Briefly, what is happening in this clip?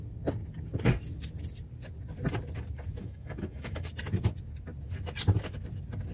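Hand tools and small metal hardware clicking, clinking and knocking at irregular intervals while a throttle pedal is fitted.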